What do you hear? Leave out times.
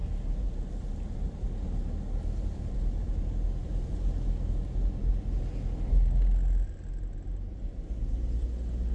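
Car driving on a paved road, heard from inside the cabin: a steady low rumble of engine and tyre noise.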